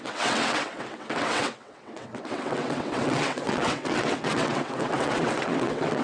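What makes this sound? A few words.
tarpaulin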